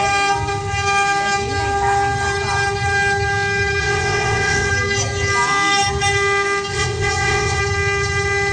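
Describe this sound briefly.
CNC wood carving router running: its spindle motors give a steady, unchanging high whine while the bits cut hardwood, with an uneven low rumble underneath.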